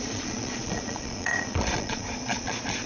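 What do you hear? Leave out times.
Scattered light clicks and knocks from a handheld camera being picked up and carried, over a steady low hum.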